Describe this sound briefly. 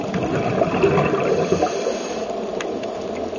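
Scuba diver's regulator breathing, recorded underwater through the camera housing: a short hiss on each inhale and a bubbling rush on each exhale.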